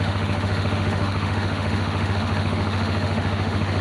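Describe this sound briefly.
Motorboat engine running steadily at cruising speed, a constant low drone with no change in pitch.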